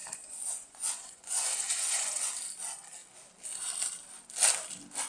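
Thin plastic bread bag crinkling and rustling as slices of bread are handled and taken out of it, in irregular bursts of rustle with a louder one near the end.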